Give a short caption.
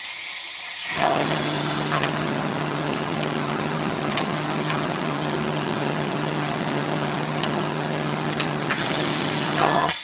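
1997 Mori-Seiki M1 Frontier CNC vertical machining center running under power: a steady mechanical hum with hiss.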